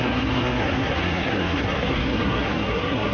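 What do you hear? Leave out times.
Steady machine drone of a train's generator car, its diesel generator set running.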